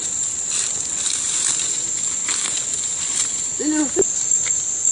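Insects droning in a steady high-pitched tone, with a few faint knocks and a short voice sound about four seconds in.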